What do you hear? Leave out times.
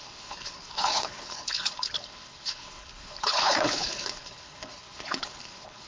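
Water splashing and sloshing in a plastic bucket as a green monkey paws and grabs at goldfish in it. The splashes come in irregular bursts.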